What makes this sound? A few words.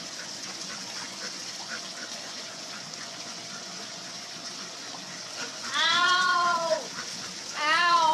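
dog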